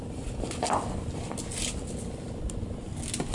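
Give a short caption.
A puppy's paws and claws scuffing and clicking on pebble paving as it worries and drags a slipper.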